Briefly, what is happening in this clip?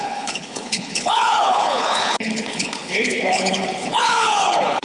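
Badminton rally on an indoor court: repeated sharp racket hits on the shuttlecock and squealing shoe squeaks on the court floor, over crowd noise and shouts.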